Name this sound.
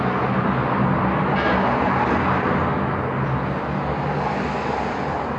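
vehicle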